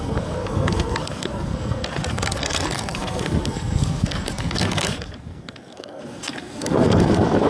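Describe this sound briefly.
Wind buffeting the microphone in gusts.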